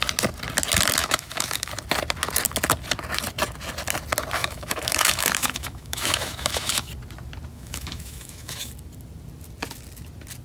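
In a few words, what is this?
wax paper wrapper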